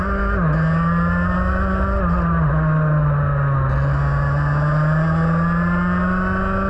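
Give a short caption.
IAME X30 125cc two-stroke kart engine running hard through a lap, its revs repeatedly climbing and falling away.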